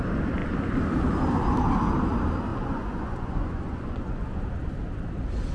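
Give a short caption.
City street traffic.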